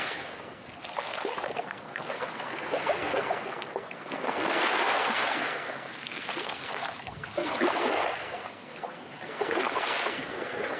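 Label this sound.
waves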